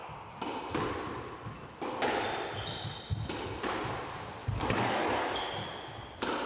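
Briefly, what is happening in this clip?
Squash rally.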